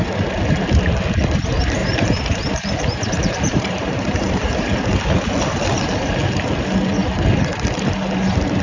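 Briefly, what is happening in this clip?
Steady rumbling noise of a bicycle ride: wind on the microphone and tyres rolling over paving blocks.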